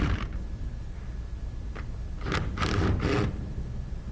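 A 3/8-inch-drive impact gun in short bursts, loosening the bolts that hold a metal diaphragm pump's suction manifold: one short burst at the start, a click near two seconds in, and a cluster of three or four bursts about a second later.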